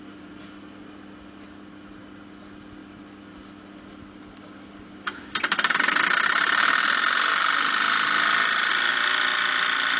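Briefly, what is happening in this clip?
Jensen model 65 live steam engine: a faint steady hum.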